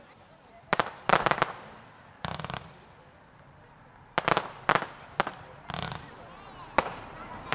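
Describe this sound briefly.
Professional fireworks display: volleys of sharp aerial bursts and bangs in quick clusters.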